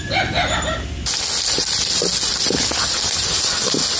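Sliced onions sizzling in hot oil in an aluminium pot, starting about a second in, while a steel ladle stirs them and knocks and scrapes against the pot several times.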